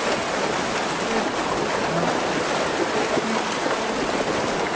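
Blue wildebeest herd crossing a steep dirt riverbank: a steady rushing noise of trampling and sliding earth, with short low grunts from the herd scattered through it.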